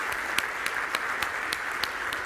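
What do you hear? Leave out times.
Audience applauding, a dense patter of many hands with a few single claps standing out sharply.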